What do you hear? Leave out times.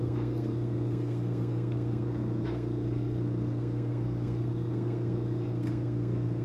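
A steady low hum in the room.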